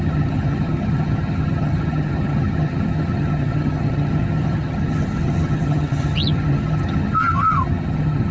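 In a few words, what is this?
chirps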